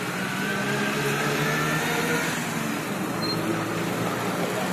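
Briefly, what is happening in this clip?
A motor vehicle engine running close by.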